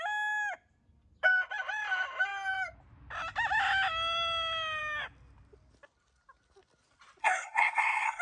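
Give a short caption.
Roosters of several heritage chicken breeds crowing, about eleven crows one after another with short gaps between them, the pitch and length differing from crow to crow.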